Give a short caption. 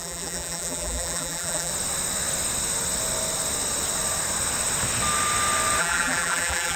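Steady high-pitched insect buzzing, under a broad rushing noise that grows louder throughout.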